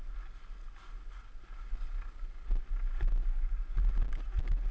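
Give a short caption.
Wind rumbling on an action camera's microphone.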